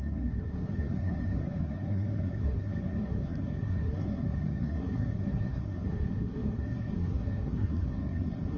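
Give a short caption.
Boeing 737-800's CFM56-7B turbofan engines at takeoff thrust on the takeoff roll, heard from inside the cabin.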